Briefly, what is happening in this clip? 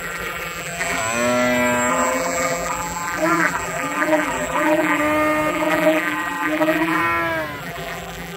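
Mini Funtana radio-controlled model aerobatic plane's motor and propeller buzzing in flight, the pitch rising and falling with throttle and manoeuvres.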